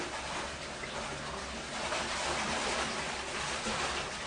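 Steady rush of water in a bathtub while a Welsh terrier wades through it.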